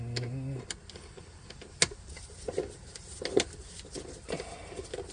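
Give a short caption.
Irregular clicks, knocks and light metallic rattles of hand work with a 10 mm wrench and bolt on an SUV door fitting, a handful of sharper knocks standing out among them.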